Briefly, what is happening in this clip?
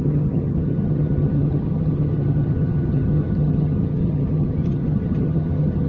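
Airbus A320 cabin noise on final approach, heard from a window seat over the wing: a steady low rumble of engines and rushing air with a faint steady drone, unchanging throughout.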